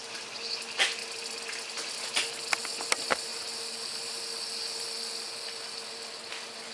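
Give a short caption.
Clinks and knocks as a metal-tabbed lithium iron phosphate cell is handled and set back in place.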